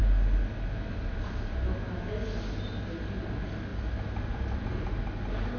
Poznan, Ratajskiego Square, Pod Arkadami diner - short visit in a diner
(binaural recording, plz use headphones) A short stop in a diner called Pod Arkadami (Under the Arcades). The bar has been located there as long as I can remember but couldn't find any precise information on the web on this topic. It serves cheep, simple food and is visited by a rather unique clientele. A homeless man snorting right into his soup is not an unfamiliar sight there. It wasn't busy the day I recorded, just a few elders having their lunch. Hum of the refrigerated display case floods the room, all the cutlery rattle gets reverberated of the empty walls and concrete flooring. There are so many reflections in this room that it is impossible to talk quietly/privately. (sony d50 + luhd pm01 bins)
Poznań, Poland, 5 April 2018